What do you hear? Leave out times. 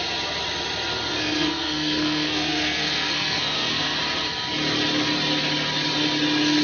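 Two-cutter wood copy lathe running while its knives cut a spinning wooden spindle into balls: a steady rushing cutting noise over the machine's hum.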